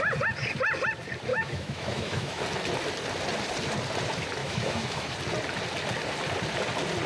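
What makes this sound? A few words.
zebra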